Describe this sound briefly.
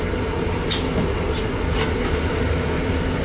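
Street traffic noise: a steady low hum with a few sharp knocks.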